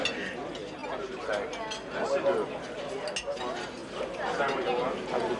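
Indistinct voices of several people talking, with scattered sharp clinks among them.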